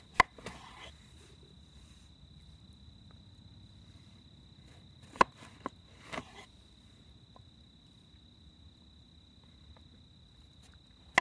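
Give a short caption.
Knife cutting raw potatoes on a wooden cutting board: sharp, irregular knocks of the blade striking the board, a dozen or so.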